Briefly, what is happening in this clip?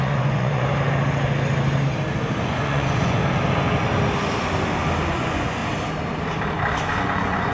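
Heavy diesel truck engine running close by, a steady low hum.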